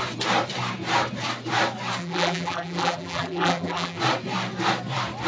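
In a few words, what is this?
hand saw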